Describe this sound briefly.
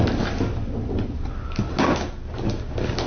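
A large cardboard parcel being handled and opened by hand: rustling and scraping of cardboard and packing paper, with a few sharp knocks.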